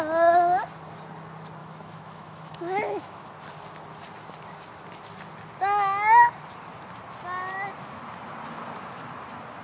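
A toddler's wordless, high-pitched vocalizations: four short babbling calls, the loudest about six seconds in.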